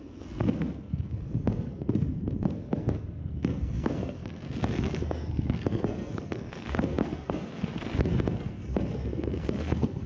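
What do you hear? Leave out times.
Fireworks going off all around: a constant mix of pops, crackles and bangs, many overlapping.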